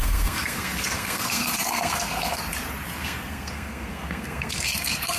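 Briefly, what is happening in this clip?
Whisky poured from a bottle into a stemmed tasting glass, a faint trickle with drips and light clinks.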